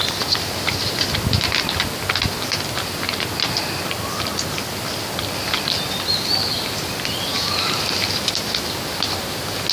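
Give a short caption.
Domestic cat eating wet cat food in gravy.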